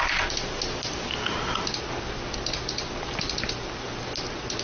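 Computer keyboard keys clicking: a quick flurry of presses just after the start, then scattered single key taps.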